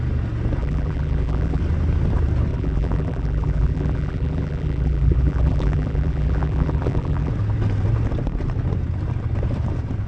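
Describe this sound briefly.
BMW F 850 GS parallel-twin engine running steadily at low speed, with a low, even hum. Loose stones crackle under the tyres on the gravel track.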